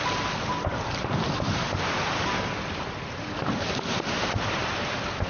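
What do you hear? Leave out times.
Fireworks shells bursting with many sharp bangs and crackles at irregular spacing, over a steady rushing noise.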